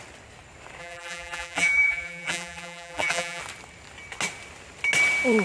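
A blade chopping into bamboo: six sharp chops starting about one and a half seconds in, several followed by a short ringing tone. Near the end there is a brief sound that falls in pitch.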